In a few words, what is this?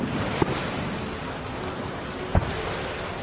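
fireworks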